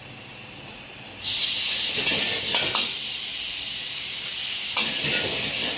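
Food sizzling hard in a hot wok over a gas burner. The loud hiss starts suddenly about one and a half seconds in, with a metal spatula scraping and stirring in the wok a few times.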